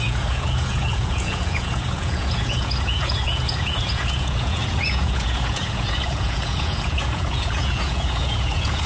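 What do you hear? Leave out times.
Steady trickle of water into a small backyard pond over a low steady rumble.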